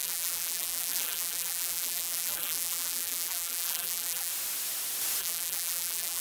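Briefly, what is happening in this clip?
Loud, steady static hiss from the recording.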